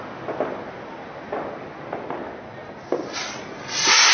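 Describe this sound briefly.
Firework spraying sparks.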